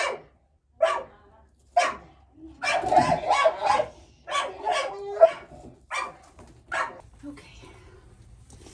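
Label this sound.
dog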